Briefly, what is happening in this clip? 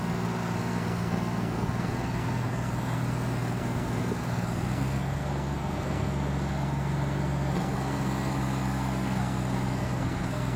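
John Deere 5310 tractor's three-cylinder diesel engine running as it pulls a trailer heavily loaded with sugar cane. The engine note shifts up and down a few times.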